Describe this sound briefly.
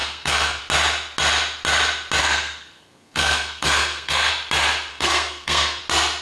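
A hammer tapping on a socket and extension, driving a new bearing into the bore of a Kawasaki 15F jet pump housing.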